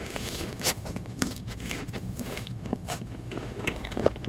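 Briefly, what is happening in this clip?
Close-miked chewing of crispy fried chicken: a dense run of sharp crunches and wet chewing, with a few louder crackles standing out.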